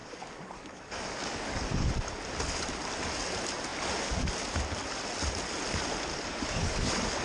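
River whitewater rushing through a riffle, heard from a kayak with a bow-mounted camera, starting suddenly about a second in after quieter calm water. Irregular low thumps of splashes and wind buffet the microphone.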